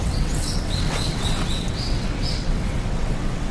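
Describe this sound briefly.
Birds chirping a run of short, high notes that step up and down in pitch over a low, steady background.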